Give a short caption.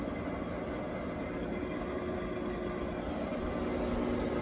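Harman pellet stove running as it starts up: a steady, quiet mechanical hum from its motors.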